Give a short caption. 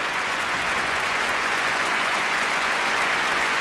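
Large concert-hall audience applauding.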